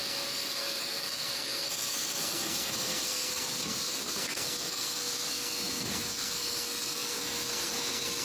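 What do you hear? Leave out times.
Polregio electric multiple unit pulling out of the station.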